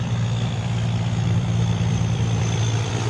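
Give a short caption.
Semi-truck's diesel engine running steadily as the truck drives past.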